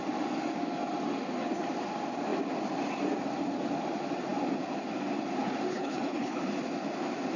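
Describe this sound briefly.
Luas light-rail tram running at speed, heard from inside the car: a steady rumble of wheels on rails with a faint, steady hum.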